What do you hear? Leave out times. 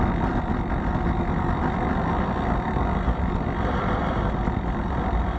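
Wind and road rumble picked up by a bicycle-mounted camera while riding, with city traffic noise behind.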